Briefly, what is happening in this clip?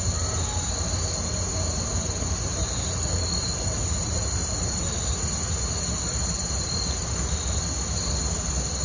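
Outdoor insect chorus.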